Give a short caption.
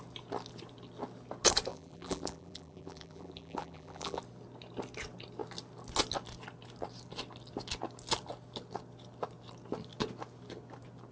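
A person chewing a mouthful of raw live long-arm octopus (sannakji) close to the microphone.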